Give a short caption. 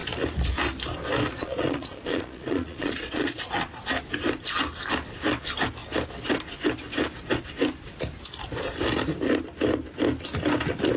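Hard ice being bitten and chewed: a dense, unbroken run of loud, gritty crunches as the ice ring breaks up between the teeth.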